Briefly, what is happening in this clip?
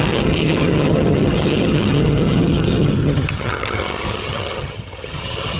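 Wind rushing over the microphone of a ski camera during a fast downhill ski run, a loud, steady rumble.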